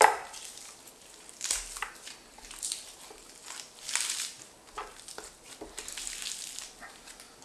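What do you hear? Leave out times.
Raw venison topside being worked by hand on a wooden board: the muscle cap pulled and peeled off, giving scattered short tearing and rubbing sounds.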